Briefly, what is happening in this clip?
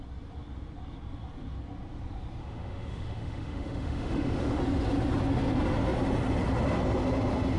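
Freight train of tank wagons passing over a level crossing.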